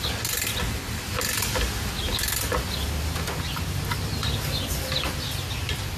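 Socket ratchet on a long extension clicking as its handle is swung back and forth, about one stroke a second at first, then in shorter, quicker strokes, turning a tight master cylinder nut that has just started to move.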